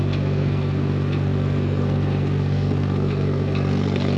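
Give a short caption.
Narrowboat engine running steadily under way, a low even hum.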